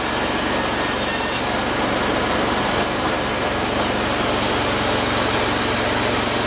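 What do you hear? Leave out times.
Homemade bandsaw mill cutting through a log: its engine runs steadily under load while the band blade saws through the wood.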